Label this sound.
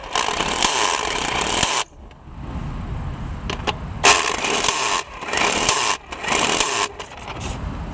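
impact wrench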